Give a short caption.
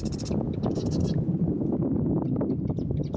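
Marsh birds in the reeds giving high calls in three short bursts.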